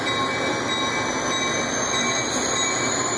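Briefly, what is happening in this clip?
Steady din of an idling Metra diesel locomotive under a trainshed.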